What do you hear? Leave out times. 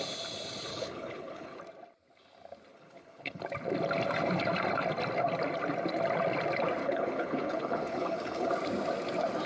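Scuba diver breathing underwater through a regulator.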